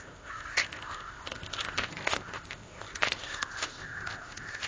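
Crows cawing repeatedly in the background, with a few sharp knocks or clinks in between.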